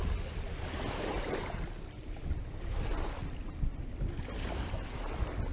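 Wind buffeting the phone's microphone as a low rumble, over the wash of small sea waves on the beach that swells and fades every second or so.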